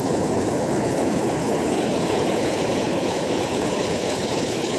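Steady rush of rough surf breaking on a sandy beach, mixed with wind noise on the microphone.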